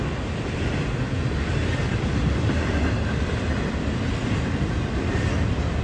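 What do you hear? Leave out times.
Florida East Coast Railway freight train's container cars rolling steadily past at close range: a continuous low rumble of steel wheels on the rails.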